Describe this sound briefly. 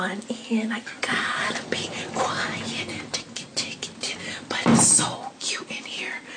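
A woman whispering to the camera in a small room.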